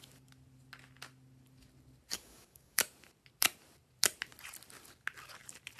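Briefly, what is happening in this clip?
Pink slime being peeled and pulled out of a plastic tub.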